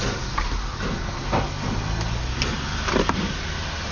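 Reverse vending machine's motor humming steadily, with a few faint clicks and knocks.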